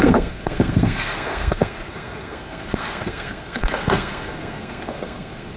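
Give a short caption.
Irregular knocks, clicks and scrapes of handling against metal and plastic.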